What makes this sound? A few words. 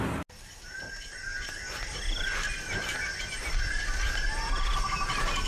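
birds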